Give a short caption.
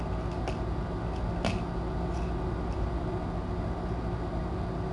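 Steady low hum and hiss of room noise, with a few faint ticks.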